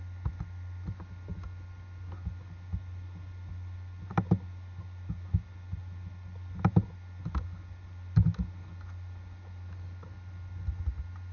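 Steady low electrical hum with scattered soft clicks from a computer mouse and keyboard, and four louder knocks between about four and nine seconds in.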